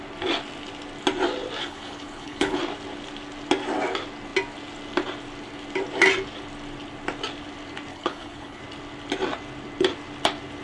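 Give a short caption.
Chopped onions and curry leaves frying in a metal kadai with a steady sizzle.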